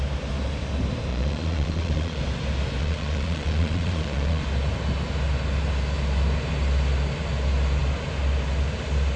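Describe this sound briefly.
Austal 47.5 m high-speed catamaran ferry's engines running as it manoeuvres: a heavy low rumble with a faint high whine, loudest while its stern points toward the listener.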